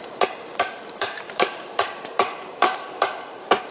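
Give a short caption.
Hatchet chopping into a wooden pole held on a stump chopping block.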